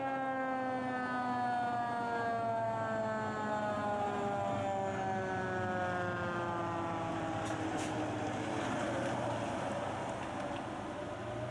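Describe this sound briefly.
Pierce fire engine responding with its siren on.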